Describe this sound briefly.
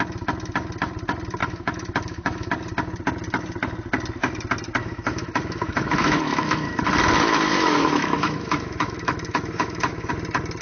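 1978 Suzuki TS185C's single-cylinder two-stroke engine running loud through its stock exhaust with the spark arrestor/silencer missing, idling with a steady rapid beat.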